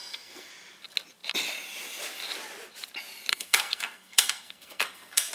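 Hard plastic tool case being handled and shifted on the bench, with rustling knocks, then several sharp clicks in the last two seconds as its latches are snapped open.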